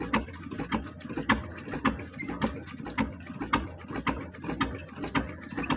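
Big Petter-type stationary diesel engine running slowly in a cold start, each firing stroke an even knock about twice a second while it puffs black smoke.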